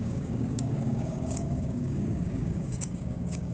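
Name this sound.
scissors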